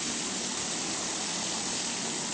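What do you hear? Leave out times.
Small go-kart engines racing past on a dirt track: a steady, loud buzz whose pitch rises and falls as the karts accelerate and back off through the turn.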